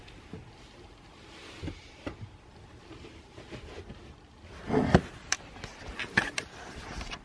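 Rustling of bedding, then a cluster of handling thumps and knocks, loudest about five seconds in, followed by several sharp clicks, as the camera is bumped by a cat and tipped over.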